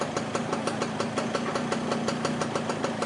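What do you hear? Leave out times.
An engine idling steadily nearby, with a low hum and a fast, even ticking beat.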